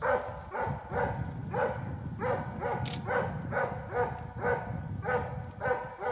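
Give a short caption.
Plott hound barking at a wild boar, holding it at bay. The barks come in quick runs.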